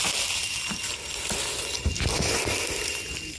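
Rustling and light crackling of dry straw and leafy plants disturbed by someone walking through them, loudest at first and fading, with scattered small clicks.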